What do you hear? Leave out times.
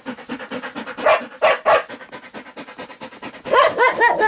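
Dog panting quickly and rhythmically, broken by a few short sharp barks.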